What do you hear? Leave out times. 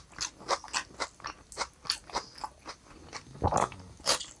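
A person chewing mouthfuls of rice and curry eaten by hand.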